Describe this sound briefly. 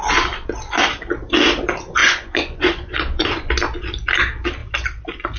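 Close-miked crunching and chewing of Maltesers, chocolate-coated malted milk balls. It comes in several bouts, each opening with louder crunches and trailing into quicker, softer chewing clicks.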